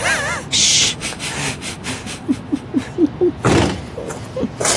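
A short wavering tone and a hiss at the start, a few soft low knocks, then a heavy thud a little over halfway through and a sharper knock near the end.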